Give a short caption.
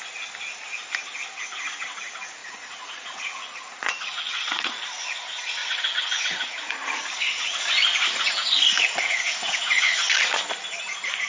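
Forest ambience: a steady high-pitched insect drone under bird chirps and calls that come and go, with a few sharp clicks.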